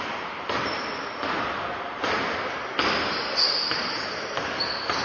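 Basketball being dribbled on an indoor court, a bounce about every two-thirds of a second, each echoing in the gym, with a few short high shoe squeaks on the floor.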